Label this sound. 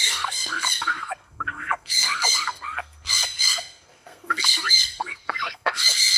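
parrot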